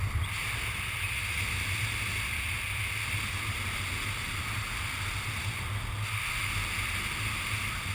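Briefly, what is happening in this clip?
Airflow rushing over a head-mounted camera as a skydiver descends under an open parachute canopy.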